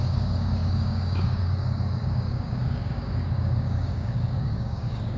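Outdoor summer woodland ambience: a steady high drone of insects over a constant low rumble.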